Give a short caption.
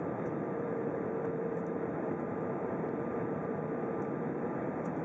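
Steady cabin noise inside an Airbus A320 descending on approach, heard by the window over the wing: jet engines and rushing air, with a steady hum and a fainter, higher tone over the rush.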